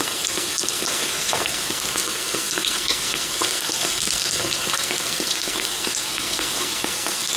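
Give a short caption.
Breaded zucchini slices frying in hot oil.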